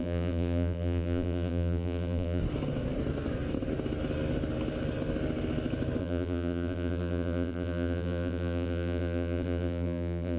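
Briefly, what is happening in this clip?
Yamaha YZ85 two-stroke dirt bike engine ridden hard on a trail.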